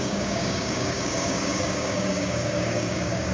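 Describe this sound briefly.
Heavy diesel tour buses and a tanker truck crawling past at low speed around a sharp bend: a steady engine drone with a steady higher tone above it.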